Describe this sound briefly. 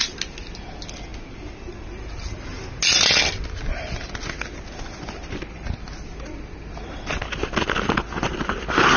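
Irregular scrapes, rustles and clicks of handling: a phone and a plastic windscreen being moved about on cloth. Several louder bursts come through it.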